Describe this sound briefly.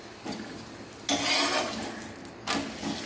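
A spatula scrapes and presses a chapati frying in oil on a tawa, with bursts of sizzling and utensil scraping.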